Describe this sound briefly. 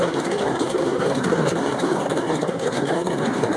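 Hail up to half an inch drumming on a vehicle's roof and windows, heard from inside the cabin: a dense, steady clatter of countless small impacts.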